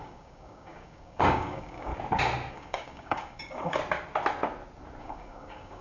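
Airsoft sniper rifle firing a single shot, a sharp crack about one and a half seconds in with a short ring-out, followed by a scatter of lighter clicks and knocks.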